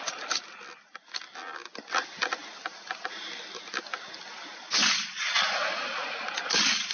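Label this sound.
gunshot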